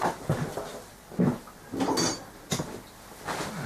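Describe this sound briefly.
Metal hand tools being handled at a workbench.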